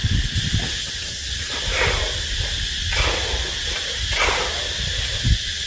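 Steady high drone of insects, with a soft swishing scrape about every second and a half and a low rumble of wind on the microphone.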